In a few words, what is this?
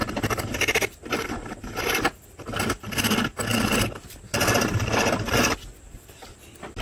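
hand file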